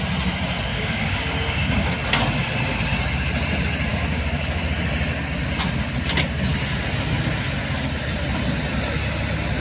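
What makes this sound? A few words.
excavator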